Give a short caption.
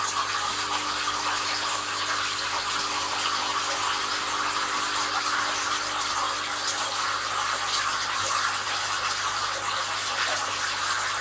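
Aquarium water circulating and bubbling at the surface, a steady splashing hiss, with a low steady hum from the tank's pump equipment underneath.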